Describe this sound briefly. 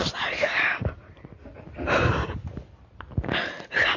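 Hushed whispering and breathy voices in several bursts, with sharp knocks and rustles from a phone camera being handled and swung about.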